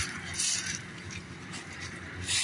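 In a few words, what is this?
hiss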